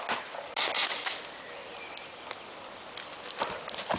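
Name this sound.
brush rustling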